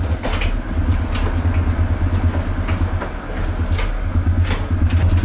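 Low, pulsing hum of a ship's engines and machinery carried through the cabin, with a few scattered clicks and knocks. A door latch clicks about four seconds in as the cabin door is opened.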